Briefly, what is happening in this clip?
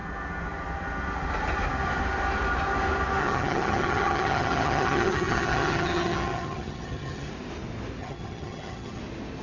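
Canadian Pacific freight locomotive's horn sounding a long multi-note chord as the train approaches and passes, its pitch sagging slightly as it goes by.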